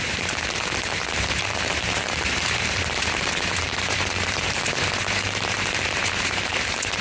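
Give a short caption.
Steady rain falling, with many sharp, close drop hits over an even hiss and a low rumble underneath.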